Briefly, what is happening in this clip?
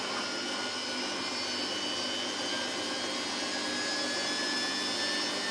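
Samsung WF8804RPA front-loading washing machine in its final spin, the drum speeding up with a motor whine that rises steadily in pitch and grows slightly louder.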